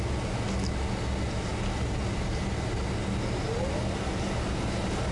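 Tour bus engine and road noise heard inside the cabin: a steady low drone.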